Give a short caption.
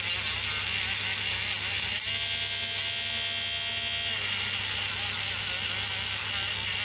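Small airbrush compressor running with a steady electric hum while an airbrush sprays with a continuous hiss of air.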